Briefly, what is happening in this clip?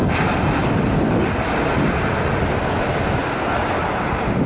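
Jet airliner engines running.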